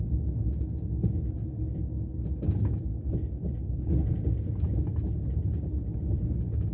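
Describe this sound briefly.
Scania K410 coach's rear-mounted Scania DC13 inline-six diesel, heard from inside the lower deck while the coach drives: a steady low rumble with a humming engine note and road noise.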